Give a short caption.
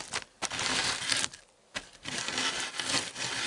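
Oreo cookies being crushed to crumbs inside a zip-top plastic bag: the bag crinkles and crackles in irregular bursts, with the cookies crunching.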